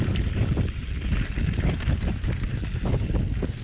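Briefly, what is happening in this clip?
Mountain bike riding fast downhill on a loose, dusty dirt trail: wind buffeting the action-camera microphone, tyres hissing over dirt and gravel, and the bike rattling and knocking over rough ground.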